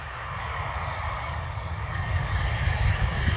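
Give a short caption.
Twin-engine Swiss jet airliner rolling along the runway after landing.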